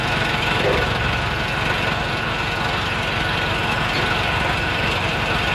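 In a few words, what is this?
backhoe loader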